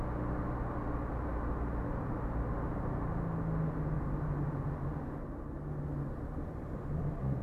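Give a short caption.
Car engine and road rumble heard from inside the cabin.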